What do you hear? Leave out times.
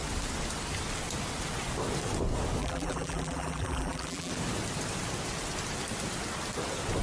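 Heavy rain pouring onto a flooded street, a steady hiss over a low rumble.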